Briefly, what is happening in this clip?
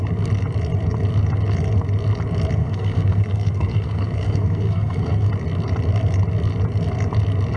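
Steady low rumble of wind and road vibration picked up by a camera mounted on a moving bicycle.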